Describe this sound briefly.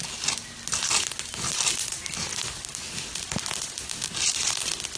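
Charcoal crackling and scraping with scattered sharp ticks as a stick rakes the glowing embers at the mouth of a clay furnace.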